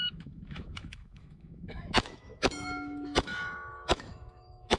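A shot timer gives its start beep, and about two seconds later a pistol fires five shots in under three seconds, roughly one every 0.7 s. The struck steel plates ring after the hits. The last shot falls about five seconds after the beep, which is the 4.95 s string time called out.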